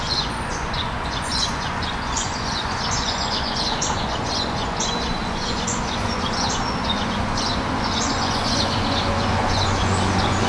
S Gilbert St, Iowa City, IA, USA - Terry Trueblood trail
This recording was taken at a spot on the trail at the Terry Trueblood Recreation Area in Iowa City. This particular spot on the trail is right next to the road therefor in addition to the sounds of birds there is a decent amount of traffic sounds as well. This was recorded with a Tascam DR-100MKIII.